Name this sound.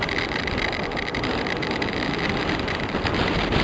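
wind noise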